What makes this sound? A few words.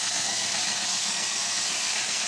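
freight train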